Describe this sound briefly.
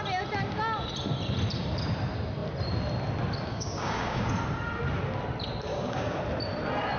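Basketball bouncing on a wooden court floor during play in a large indoor hall, the dribbles and bounces coming as repeated short knocks, mixed with players' voices.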